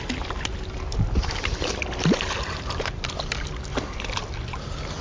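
A hooked European sea bass splashing and thrashing at the surface of shallow water as it is played in to the shore, with scattered small clicks and knocks.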